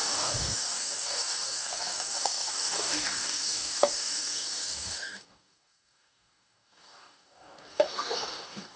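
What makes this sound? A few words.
water tap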